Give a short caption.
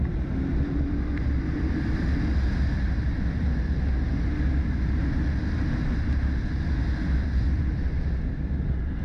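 Racing quad's engine running hard under throttle, its pitch rising and falling with the revs.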